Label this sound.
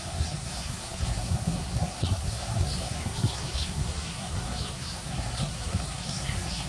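rooster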